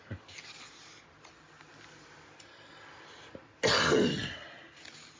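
A single cough about three and a half seconds in, the loudest sound. Before it there is faint rustling of the pages of a hardcover art book as they are turned by hand.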